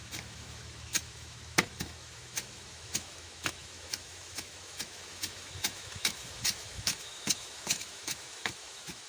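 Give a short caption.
Wooden pestle pounding dry grain in a metal pot.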